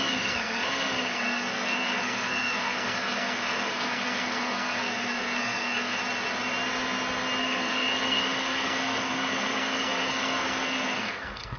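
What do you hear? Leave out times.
Wooden whirligig propeller spinning fast in the wind, a steady whirring whine over a hiss of wind.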